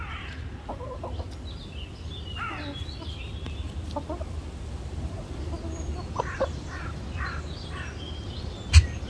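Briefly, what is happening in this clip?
Domestic hens clucking softly and giving short calls while foraging, with the calls scattered and overlapping.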